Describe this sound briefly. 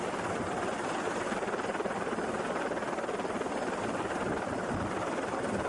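Helicopter running on a ship's helideck: a steady, loud rotor and engine noise that holds level throughout.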